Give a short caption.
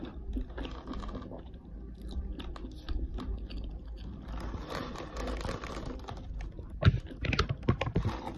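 Close-miked chewing and crunching of crispy fried chicken, with irregular crackling bites and mouth sounds.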